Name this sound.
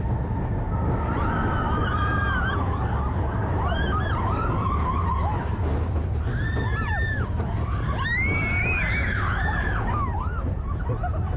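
roller coaster riders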